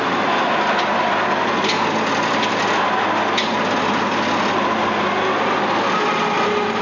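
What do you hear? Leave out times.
Forklift converted from an International 201 swather, its 42 hp C-135 engine running steadily.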